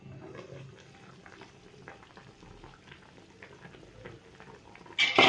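Vegetable broth with sliced sponge gourd bubbling at a boil in an open pan, a faint scattered crackle of bubbles, just come to the boil. About four and a half seconds in there is a short loud noise.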